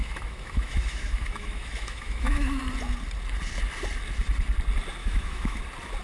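Dragon boat under way, with wind buffeting the camera microphone and water rushing past the hull. The crew's paddle strokes splash and knock irregularly, and there is a brief shout about two seconds in.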